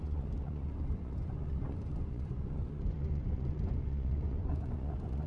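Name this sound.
noise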